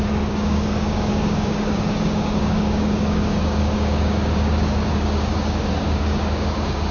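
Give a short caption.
New Holland TX66 combine harvester running at working speed while unloading corn: a steady, loud engine drone with a low hum.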